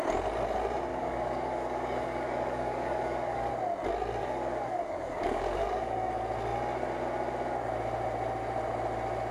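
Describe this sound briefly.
MTZ Belarus 892 tractor's four-cylinder diesel engine running under load in deep mud, its pitch rising and falling several times as the throttle changes.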